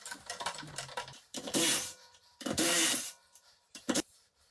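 A man coughing hard twice, about a second apart, followed by a short click.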